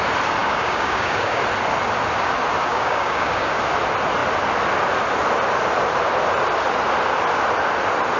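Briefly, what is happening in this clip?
Twin jet engines of an Airbus A320-family airliner at takeoff power on the takeoff roll: a loud, steady rush with high whining fan tones. The pitch falls as the jet passes and the sound eases slightly as it draws away down the runway.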